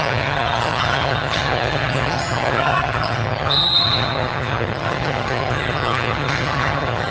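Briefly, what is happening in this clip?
Basketball game in an echoing gym: a ball bouncing on the hardwood floor among players' and spectators' shouts and chatter, with a few short high squeaks.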